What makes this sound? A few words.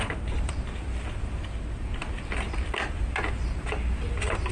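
rooster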